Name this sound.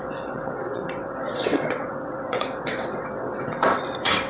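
spoon and bowl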